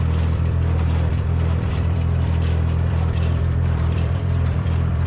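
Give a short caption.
Massey Ferguson 245 tractor engine running steadily while pulling a Massey Ferguson 120 small square baler through hay.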